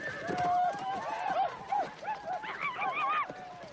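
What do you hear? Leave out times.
Horses whinnying and hooves thudding on dry grass, with men's voices calling out.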